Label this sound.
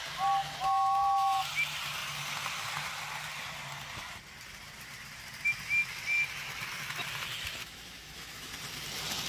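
train whistle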